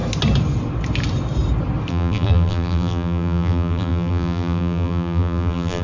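A wooden spoon scooping cooked red beans and broth from a stainless steel pot: a couple of sharp knocks in the first half-second, then soft wet squishing with scattered small clicks.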